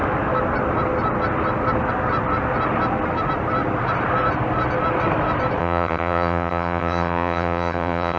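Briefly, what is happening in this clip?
Steady outdoor background noise with faint, repeated calls of distant birds running through it.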